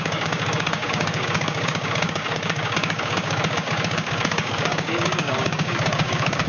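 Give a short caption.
Freshly rebuilt 855 tractor diesel engine being started.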